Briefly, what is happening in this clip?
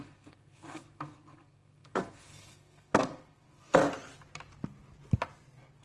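Handling noise of a smartphone being moved about.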